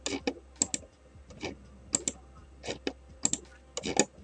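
Computer mouse clicking repeatedly, short sharp clicks mostly in close pairs about every half second, as a web page's randomize button is pressed again and again.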